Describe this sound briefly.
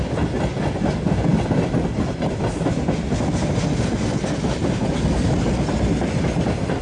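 Long freight train of open wagons rolling past close by, with wheels clicking rhythmically over the rail joints.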